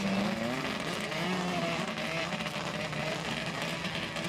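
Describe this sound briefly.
Two 800-class two-stroke snowmobile engines revving and accelerating away, their pitch wavering up and down as the sleds pull off.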